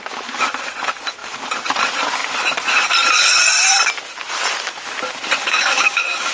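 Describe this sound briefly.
Camping gear being handled: nylon stuff sacks and tent fabric rustling and scraping, with light clinks and knocks from poles and other equipment.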